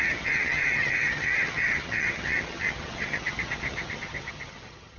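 A descending series of mallard hen-style quacks, about three a second, loud at first and fading. They run into a fast string of soft short notes and stop shortly before the end.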